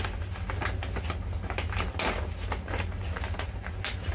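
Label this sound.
plastic bag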